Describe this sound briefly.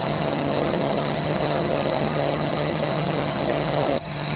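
Large rotating car-wash brushes spinning on their electric motors: a steady motor hum with the whirring rush of the bristles.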